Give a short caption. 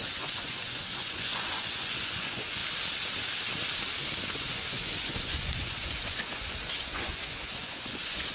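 Pork steaks sizzling on a wire grill grate over campfire coals, a steady hiss that breaks off and resumes at cuts.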